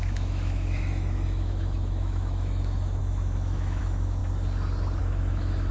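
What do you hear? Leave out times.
A fishing boat's engine running steadily: a low, even hum that holds without change.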